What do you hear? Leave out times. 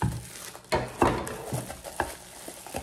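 Plastic packaging rustling and crinkling as it is handled, with irregular crackles and sharp clicks.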